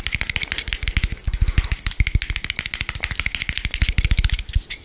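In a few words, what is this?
camera lens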